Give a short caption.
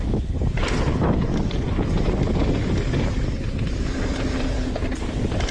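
Mountain bike running fast down a dirt trail: a steady rush of tyre rumble, bike rattle and wind buffeting the camera microphone.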